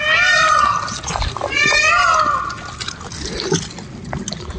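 Gray langurs giving high, whining squeals: two arching calls in the first half. A single sharp click near the four-second mark.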